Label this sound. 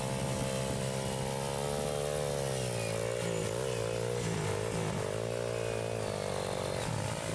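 dirt bike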